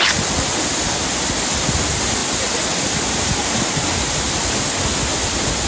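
Waterfall's steady rush of falling water splashing into the pool below. A single short, sharp noise sounds about a quarter second in.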